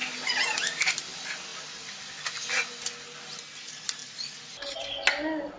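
A metal spoon clinking and scraping on a steel plate in a run of short sharp clicks, mixed with close chewing and mouth noises of someone eating.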